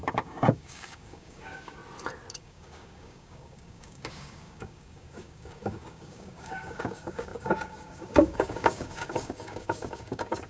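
Scattered light clicks and taps of screws being driven to fasten a piano hinge onto a cooktop cover, coming thicker and faster from about six and a half seconds in.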